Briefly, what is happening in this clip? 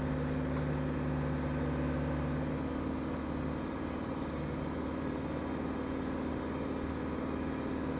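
Land Rover Defender 110's 300Tdi four-cylinder turbodiesel engine running steadily while driving, heard from inside the cab.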